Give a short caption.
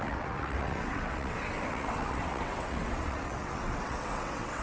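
Steady city traffic on a rain-wet avenue: the even hiss of tyres on wet road with a low engine rumble underneath.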